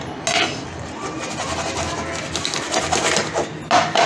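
Aluminium cake tin and plate handled while a cake is turned out: a light click, then faint scraping and rubbing of metal against the plate, and sharp knocks near the end as the upturned tin sits on the plate.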